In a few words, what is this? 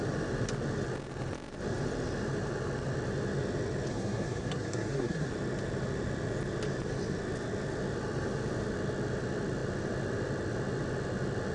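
car interior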